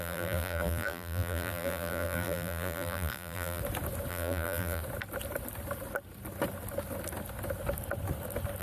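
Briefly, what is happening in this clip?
Empty plastic gallon jugs being handled and knocked together while fishing line is tied onto one, giving scattered light clicks and knocks. A steady faint hum runs underneath.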